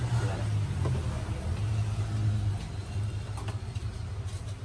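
A motor engine idling with a steady low drone.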